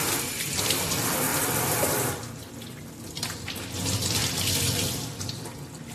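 Kitchen pull-down faucet running into the sink as dishes are rinsed, stopping about two seconds in. A shorter, weaker spell of water noise follows a little past the middle.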